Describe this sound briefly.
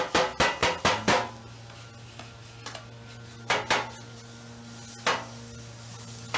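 Metal spatulas chopping and scraping skirt steak on a steel flat-top griddle: sharp clanks of the blades on the plate.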